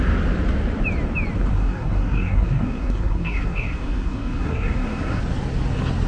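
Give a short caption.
City street traffic: a steady low rumble of road noise.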